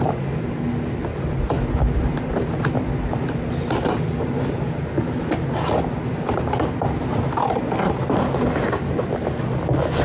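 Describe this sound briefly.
A camera's retail box being opened by hand: cardboard scraping and rustling.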